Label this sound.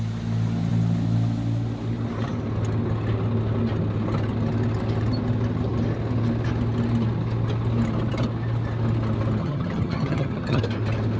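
tractor engine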